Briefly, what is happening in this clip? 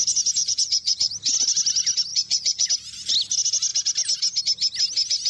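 Bird-luring recording (suara pikat) of many small songbirds calling at once: a constant dense chatter of high chirps and rapid trills.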